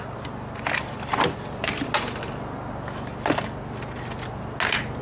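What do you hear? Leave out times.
Hands handling an iPhone 5: about seven short, sharp taps and clicks at irregular intervals, over a steady low hum.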